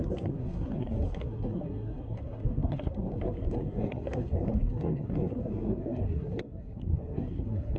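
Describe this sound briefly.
Wind rumbling on a GoPro's microphone on an open boat, over water slapping at the hull.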